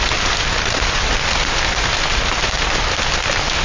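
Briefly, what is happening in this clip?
Steady rain falling on forest foliage: an even hiss made of many small random ticks, with no let-up.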